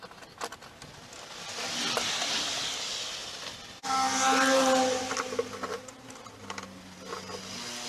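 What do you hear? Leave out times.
Metalworking sounds.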